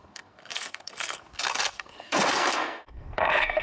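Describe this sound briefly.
Shotgun shells being pulled from belt shell caddies and pushed into a pump-action shotgun's magazine tube: a quick run of clicks, clacks and scrapes of shell and hand against the loading port.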